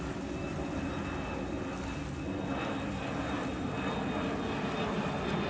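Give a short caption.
Twin-engine narrow-body jet airliner climbing out overhead after takeoff, its engines growing steadily louder as it nears. A high fan whine slides slowly down in pitch as the plane passes above.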